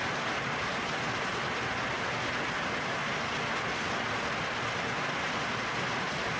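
Heavy hail and rain pouring down onto trees and foliage: a steady, dense hiss with no break.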